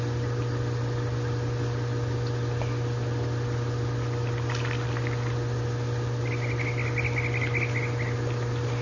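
Steady low machine hum throughout. A bird's quick run of high chirps comes in near the end, lasting under two seconds.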